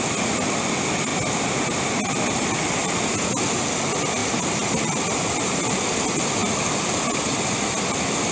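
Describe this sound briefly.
Mountain stream rushing over rocks and small cascades, a steady unbroken hiss of water.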